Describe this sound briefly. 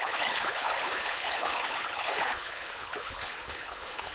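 Shallow stream running and trickling over rocks, with light splashing from hands scrubbing a flat stone in the water.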